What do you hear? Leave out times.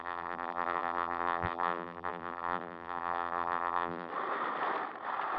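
Onboard sound of an HPI WR8 Flux electric RC rally car driving fast on gravel.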